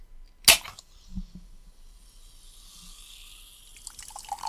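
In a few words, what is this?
drink can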